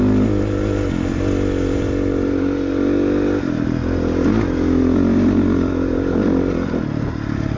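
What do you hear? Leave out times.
Dirt bike engine running hard on a trail ride, its revs climbing and dropping again and again as the throttle is worked.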